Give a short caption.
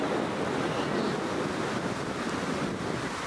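Ocean surf washing onto the beach, a steady rushing noise, with wind buffeting the microphone.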